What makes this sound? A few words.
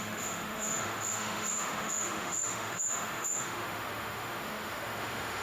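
ship engine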